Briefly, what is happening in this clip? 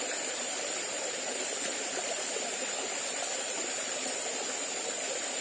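Small rocky forest stream trickling over stones into a pool: a steady, even rush of water. A thin, steady high whine sits above it.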